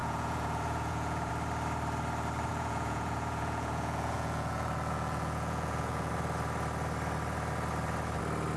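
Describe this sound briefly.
Steady drone of a single-engine light aircraft's engine and propeller heard inside the cabin in cruising flight, its tone shifting a few times.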